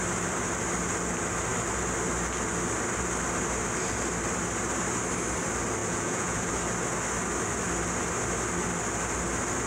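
Steady low background hiss with a faint, even hum underneath: room tone, with no distinct event.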